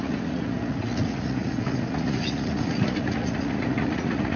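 Heavy diesel engines of a Vögele asphalt paver and a Volvo crawler excavator running steadily as the paver is driven off a trailer.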